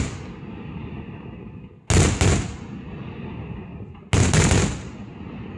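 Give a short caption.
Aerial firework shells bursting in a display.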